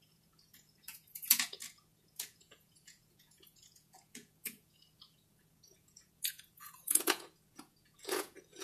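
Crispy bacon crunching and being chewed, in scattered sharp crackles, the loudest about one and a half seconds in, with a denser run of chewing near the end.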